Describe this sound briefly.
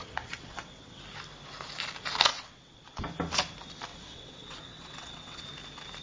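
Scissors snipping through folded pink paper: a run of short, irregular snips and paper rustles, over a faint steady high-pitched whine.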